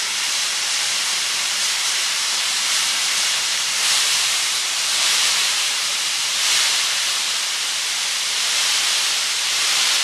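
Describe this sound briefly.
Chime whistle of Reading 2102, a 4-8-4 steam locomotive.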